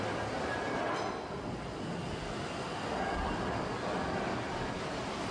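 Rotative steam beam pumping engine running, giving a steady mechanical running noise with no clear beat.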